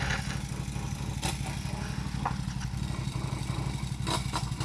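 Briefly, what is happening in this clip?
ATV engine running steadily, with scattered clicks and knocks over it.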